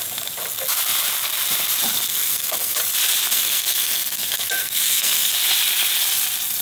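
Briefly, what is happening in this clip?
Beef steak sizzling in a pan, frying in its own rendered fat with no oil added. A metal utensil clicks and scrapes against the pan as the meat is turned.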